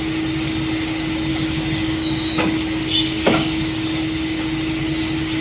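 A motor on the construction site running steadily, with a constant hum over a low rumble, and two sharp knocks about two and a half and three and a half seconds in.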